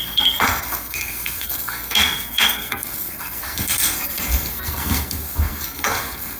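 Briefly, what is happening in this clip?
Scattered light knocks and clinks as puppies jostle a PVC-pipe play frame hung with wooden dowels and plastic cups, a few with a brief ring.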